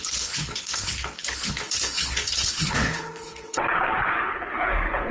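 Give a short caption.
Floor pump inflating a mountain-bike tyre.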